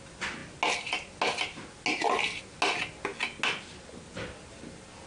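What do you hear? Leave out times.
Metal spoon and ceramic bowls clinking and scraping as salad is spooned from a mixing bowl into a serving bowl.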